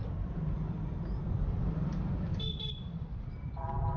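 Street traffic heard from a moving cycle rickshaw: a steady low rumble runs under everything, a brief high ringing sounds about two and a half seconds in, and a vehicle horn sounds for under a second near the end.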